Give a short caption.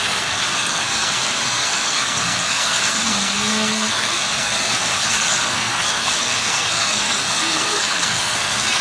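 Chicken pieces sizzling in hot oil in a kadhai, a steady hiss.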